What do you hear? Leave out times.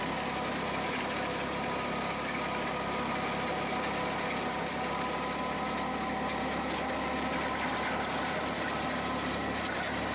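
Long 510 tractor engine running steadily under load while it drags a box blade through gravel, heard close up at the blade and hitch.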